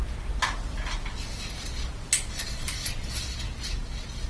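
Electrical light cable being pulled back through the inside of a bicycle frame tube, drawn by an old brake inner wire: short scrapes and small metallic clicks as the wires rub against the frame, a handful of them, the sharpest about two seconds in.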